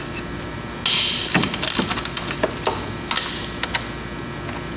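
Metal clicks and scraping of a 5 mm Allen bit driver working out bolts on a VW BEW TDI engine's intake pipe. There are about eight sharp clicks, irregularly spaced, from about a second in to past three seconds, then it goes quiet.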